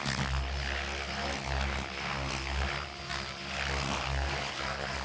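Battery-electric Mikado Logo 700 RC helicopter flying 3D aerobatics: the main rotor blades whir and flutter over a steady low motor hum, the sound swelling and fading about once a second as the helicopter manoeuvres.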